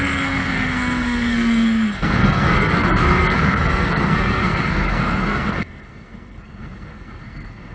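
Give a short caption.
Motorcycle engine and wind rush heard from on board the moving bike.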